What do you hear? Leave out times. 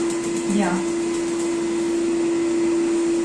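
Steady hum of a vacuum cleaner running on the floor below, heard through the ceiling as one unchanging low tone.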